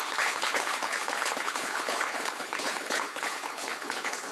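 Audience applauding: many hands clapping at once in a dense patter that starts suddenly and eases off slightly near the end.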